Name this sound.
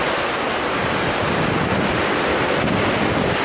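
ocean waves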